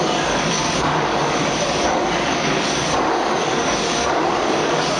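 Hydraulic forging press working a red-hot billet: a loud, steady machinery noise that swells and shifts in a regular cycle about once a second, in step with the press's repeated strokes.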